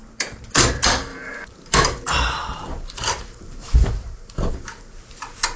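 Vise grips (locking pliers) twisting old galvanized screws out of the chain locker's wooden boards: a string of irregular knocks and clunks of the steel tool against the wood, about six in all.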